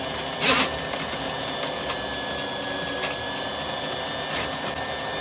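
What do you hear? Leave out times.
Electric flexi-rodder drain-cleaning machine running steadily, spinning its 8 mm wire cable with a small drop head inside a clogged kitchen floor drain to clear the blockage. A few sharp knocks stand out over the steady running.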